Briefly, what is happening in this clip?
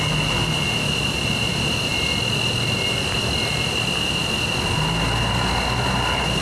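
Steady, high-pitched chorus of night insects such as crickets, holding an unbroken trill.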